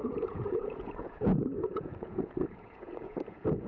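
Water churning and bubbling around a submerged camera, heard muffled underwater, with scattered knocks and one loud thump about one and a half seconds in.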